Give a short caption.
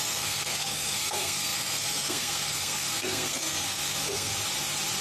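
Sabzi sizzling as it fries in a steel kadai on a gas stove, with a steel spoon now and then scraping and knocking against the pan as it is stirred.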